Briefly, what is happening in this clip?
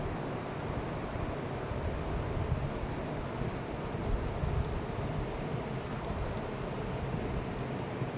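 Steady rush of fast-flowing river water.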